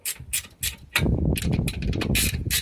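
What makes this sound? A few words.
ratchet wrench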